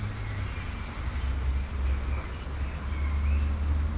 watertje in park / little brook in park
watertje in park, vogels / little brook in park, birds
Nederland, European Union, 7 May, ~15:00